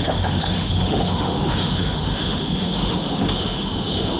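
Insects in the riverbank trees chirping in a steady rhythm, about three short high pulses a second over a constant high hiss, with a single sharp click right at the start.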